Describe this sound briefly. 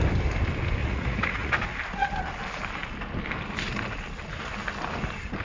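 Wind rushing over a helmet-mounted GoPro while a Santa Cruz Chameleon hardtail mountain bike rolls down a dirt trail, its tyres rumbling, with scattered clicks and knocks from the bike over rough ground.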